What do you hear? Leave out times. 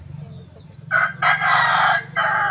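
Rooster crowing.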